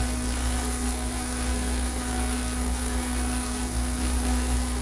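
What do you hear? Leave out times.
Steady electrical hum with an even hiss, unchanging throughout: mains hum and noise on the recording, with no other sound.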